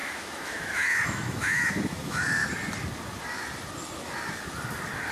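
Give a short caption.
Crows cawing.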